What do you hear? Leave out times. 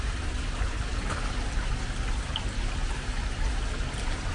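Steady trickle of water pouring and splashing into a goldfish pond, with a low rumble underneath.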